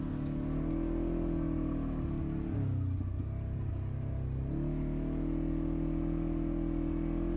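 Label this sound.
ATV engine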